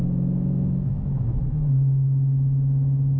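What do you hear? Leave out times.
Car engine and road noise heard inside the cabin while driving.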